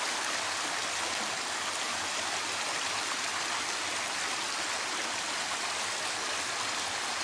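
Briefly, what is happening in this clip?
Shallow woodland brook running over a stony bed.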